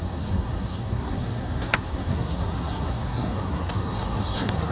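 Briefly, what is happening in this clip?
Steady outdoor background rumble with faint, short high chirps.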